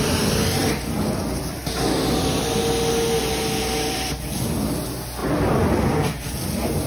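Carpet-cleaning extraction wand pulled across carpet in repeated strokes: a steady rushing hiss of suction and spray that shifts with each pass, with a faint whistle during the longest pass in the middle.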